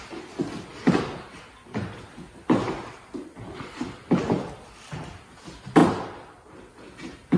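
Feet thudding on a wooden floor during jumping lunges: a run of short landings about once a second, every other one louder.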